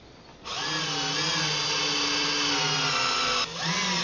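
Power drill driving screws through a pantry slide's mounting plate into the wooden unit: the motor starts a little under a second in and runs steadily for about three seconds, stops briefly, then starts again on the next screw.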